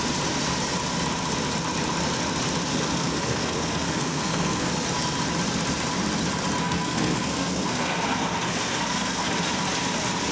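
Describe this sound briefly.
Multipurpose forage chopper driven by a small stationary engine, running steadily while plant stalks and leaves are fed in and shredded. It makes a loud, continuous mechanical din with a steady high whine throughout.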